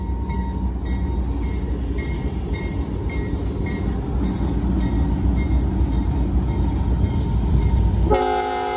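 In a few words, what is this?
train horn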